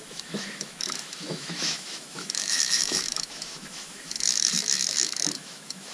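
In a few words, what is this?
fishing reel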